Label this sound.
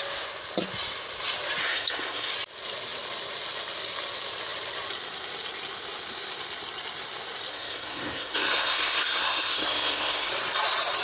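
frying pan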